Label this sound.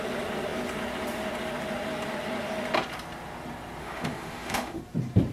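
printer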